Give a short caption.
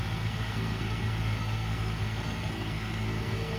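Electric motor fed by a variable frequency drive running under load.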